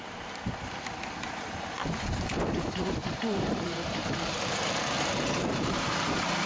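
Tour coach's diesel engine idling close by, a steady rumble that grows louder about one and a half seconds in.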